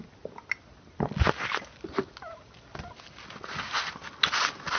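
Biting into and chewing a grilled sandwich: irregular crisp crunches and small clicks, in a cluster about a second in and again near the end.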